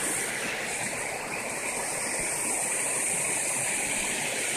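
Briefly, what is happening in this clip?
Shallow creek rapids rushing over and around boulders, loud and steady.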